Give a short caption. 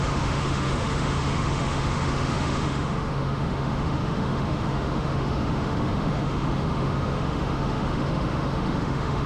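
Helicopter in flight: a loud, steady drone of turbine and rotor with a constant low hum underneath.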